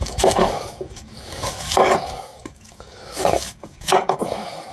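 Kitchen knife cutting into a celeriac (celery root) to trim off the dirty root end, in about five separate chopping strokes, the last two in quick succession.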